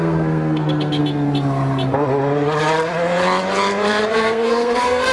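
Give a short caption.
Motorcycle engine pulling through the gears while riding through traffic.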